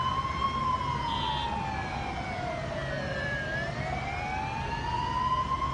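Emergency vehicle siren wailing, its pitch slowly rising and falling, about one full sweep every five seconds, over a steady low rumble. It cuts off suddenly near the end.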